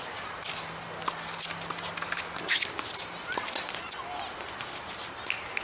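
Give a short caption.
Tennis balls struck by rackets and bouncing on a hard court during a rally.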